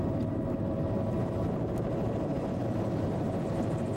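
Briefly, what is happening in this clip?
Steady drone of the survey aircraft heard from aboard: a constant hum of a few fixed pitches over engine and rushing air noise, unchanging throughout.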